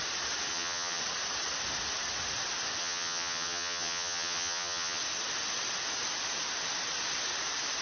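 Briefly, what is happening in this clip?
Mençuna waterfall: a steady, unbroken rush of falling water, an even hiss with no let-up.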